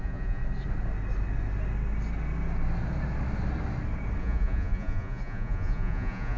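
Lorry engine running and tyre and road noise heard from inside the cab while driving, a steady, mostly low-pitched drone.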